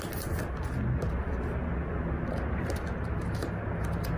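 Clear plastic photocards and their sleeves being handled: a few faint, scattered clicks and crinkles over a steady low hum.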